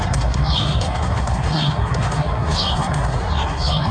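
Gaited horse moving off at a walk on soft arena dirt, its hoofbeats and tack making faint clicks. A bird calls through it in short falling chirps, about two a second.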